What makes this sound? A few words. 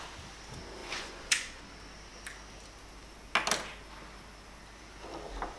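lighter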